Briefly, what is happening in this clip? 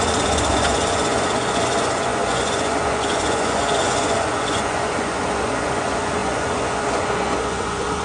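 Kearney & Trecker milling machine running, its 3.5-inch high-speed steel shell mill cutting a cope in tubing under power feed.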